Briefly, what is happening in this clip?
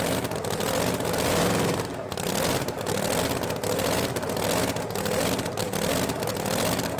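Ear-piercingly loud drag-racing funny car engine.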